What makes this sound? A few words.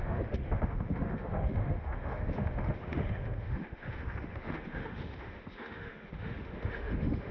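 wind noise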